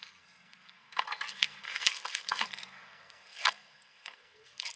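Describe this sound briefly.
Green onion stalks and garlic cloves being laid by hand into a stainless steel pot of meat and onion: crisp rustling and handling in two bursts, with a few sharp clicks and knocks in between.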